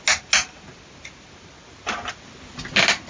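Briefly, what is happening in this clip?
Small sharp metallic clicks from a mains fuse holder's spring clips being worked and a 3.15 A HRC cartridge fuse being fitted.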